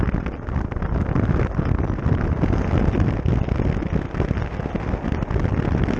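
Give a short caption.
Steady wind rush on the microphone of a rider moving on a Zero SR/F electric motorcycle, mostly a low rumble, with no engine note from the electric bike.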